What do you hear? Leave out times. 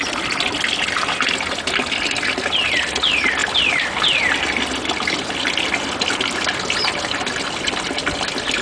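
Small garden-pond waterfall trickling and splashing steadily over rocks.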